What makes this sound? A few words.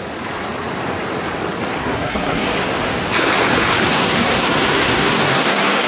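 ocean surf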